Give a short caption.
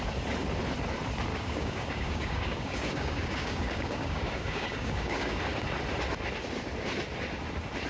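KA Logawa's stainless-steel Economy New Generation passenger train running on the rails, its wheels clattering over rail joints with a dense, loud rush of noise.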